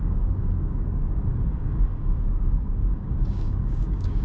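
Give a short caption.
Steady road and tyre rumble inside the cabin of a rear-wheel-drive Tesla Model Y electric car driving through city traffic, with no engine note.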